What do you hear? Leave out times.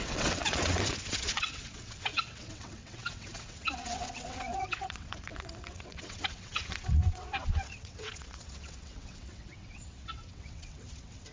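Chickens clucking.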